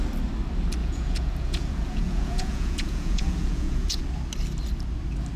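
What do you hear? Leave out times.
Steady low rumble of road traffic, with many short sharp clicks and smacks of someone eating rice soup with a metal spoon.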